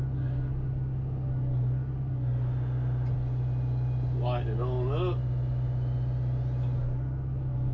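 Excavator engine and hydraulics running steadily with a constant low hum, while the Rotobec Limb Reaper grapple saw's hydraulic chain saw, fitted with .404 semi-chisel chain, cuts through a log.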